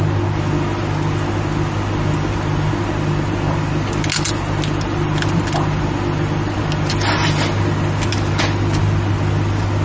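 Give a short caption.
Steady low mechanical hum, like a fan or pump.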